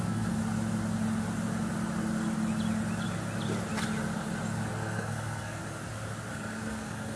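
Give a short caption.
A steady, low engine drone that swells and fades.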